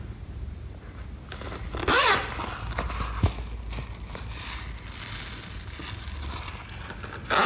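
Zipper of a silicone coin purse drawn open about one and a half seconds in and drawn shut again near the end, each pull a short rasp.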